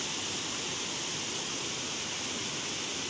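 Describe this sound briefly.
Water pouring over a low concrete weir and churning below it: a steady, unbroken rush.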